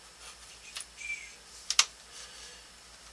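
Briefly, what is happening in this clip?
A few light clicks and taps of a plastic drafting scale and pencil against a drafting table's parallel bar as the scale is shifted and distances are marked.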